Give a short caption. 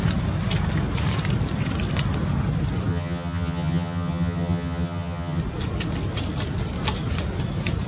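Scattered crackling and rustling of dry leaves and twigs as macaques shift about on the leaf-littered ground, over a steady low rumble.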